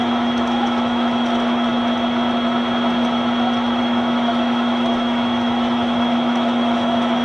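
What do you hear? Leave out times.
14x40 metal lathe running steadily with the half nut engaged, carriage feeding along as it takes a light threading pass on a stainless steel shaft: a steady machine hum with a high whine over it.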